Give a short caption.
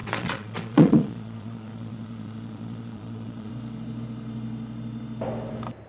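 A kitten's thumps and light clicks as she jumps from a carpeted cat tree and plays on a hard tile floor, over a steady low hum.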